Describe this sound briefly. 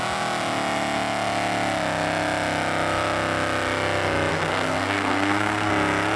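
Mud truck's engine revving hard, its pitch rising and falling, as the truck works its tractor tires through deep mud.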